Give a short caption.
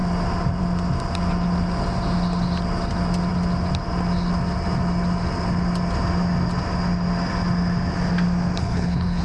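Airliner cabin noise on the ground: the aircraft's engines and air systems make a steady low hum that throbs slightly and regularly, with a few steady higher whining tones over a rushing haze.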